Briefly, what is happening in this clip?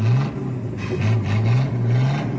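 Chevrolet S-10 pickup's engine revving up and dropping back again and again as the truck pushes snow with a plywood board strapped across its front.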